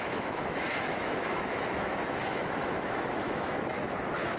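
R-32 subway train running through a tunnel, heard from inside the car: a steady loud rumble of steel wheels on rail, with a few sharper clacks over rail joints.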